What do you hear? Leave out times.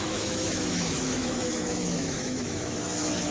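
Several race car engines running together, their notes rising and falling as the cars accelerate and back off around the track.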